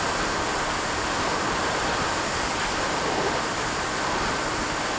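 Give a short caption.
Steady rush of wind over an RC airplane's onboard camera microphone, mixed with the constant whine of the plane's motor and propeller in flight.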